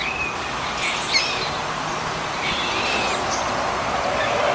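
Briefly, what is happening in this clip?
Moorhen chicks peeping.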